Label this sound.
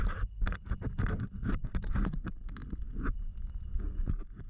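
monitor lizard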